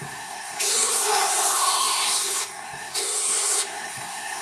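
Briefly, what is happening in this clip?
Foredom flexible-shaft machine driving a reciprocating carving handpiece, its gouge cutting into a wood block in four loud passes, the motor's pitch falling during each one.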